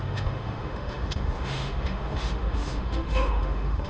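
Close-miked eating sounds: chewing braised pork belly and rice, with scattered wet mouth clicks and a heavy low rumble. A brief steady tone sounds a little over three seconds in.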